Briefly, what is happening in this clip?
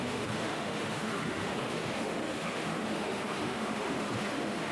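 Hot spring water running steadily into a wooden onsen bath, an even, unbroken rush of flowing water.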